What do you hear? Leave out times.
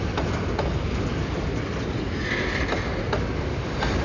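Empty freight boxcars rolling past close by: a steady rumble of steel wheels on rail.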